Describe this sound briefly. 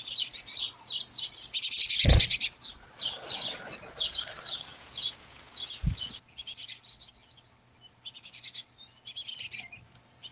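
Black-capped chickadee chicks begging from the nest cavity.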